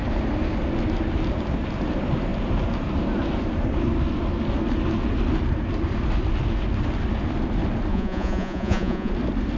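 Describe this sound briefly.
Steady wind rush and tyre rolling noise at a handlebar-mounted action camera on a moving bicycle.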